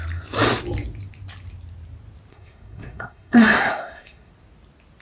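Two short, breathy mouth sounds from someone eating pasta, a softer one about a second in and a louder one a little before four seconds in.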